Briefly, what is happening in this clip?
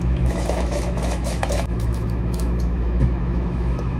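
An orange being squeezed on a plastic citrus juicer.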